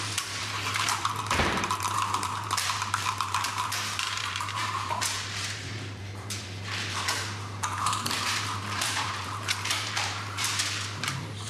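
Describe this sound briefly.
Backgammon checkers clicking and sliding on a wooden board as moves are played, with dice landing on the board among them; a couple of heavier knocks stand out, and a steady low hum runs underneath.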